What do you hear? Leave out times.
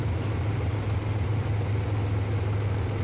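General Electric UM12C diesel-electric locomotive's twin diesel engines running under load.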